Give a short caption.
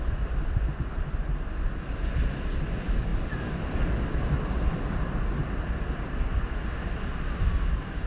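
Wind gusting on the microphone.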